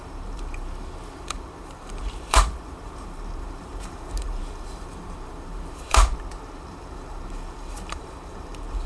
Sound effects > Objects / House appliances
GAMEVideo-Blue Snowball Microphone, MCU Nintendo, DS, Console, Open, Close Nicholas Judy TDC
A Nintendo DS console opening and closing.
Blue-brand, foley, open